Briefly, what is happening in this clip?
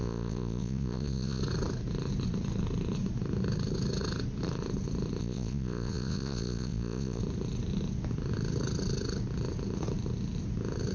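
Domestic tabby cat purring steadily, close up.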